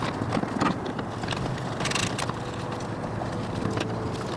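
Hand tools working the battery terminals: irregular metallic clicks and taps as a 10 mm terminal bolt is loosened, with a short scrape a little after two seconds in.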